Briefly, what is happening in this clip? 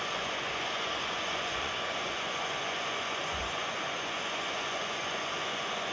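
Jet engines of a Transavia Boeing 737 on final approach: a steady rushing hum with a thin, steady high whine. A few soft low thumps.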